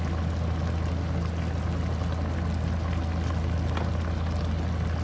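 Steady hiss of mutton cooking in a pot over a gas burner, with a constant low hum underneath and a faint click about three and a half seconds in.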